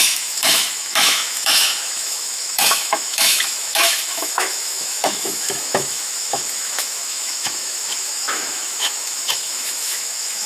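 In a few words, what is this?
tool strikes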